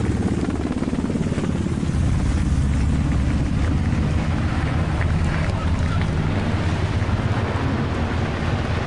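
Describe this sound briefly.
Sikorsky MH-60 Jayhawk twin-turbine helicopter passing low overhead.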